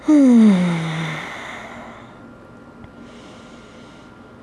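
A woman's deep breath: a voiced sigh on the exhale, falling in pitch and trailing off into breath. A fainter breath follows about three seconds in.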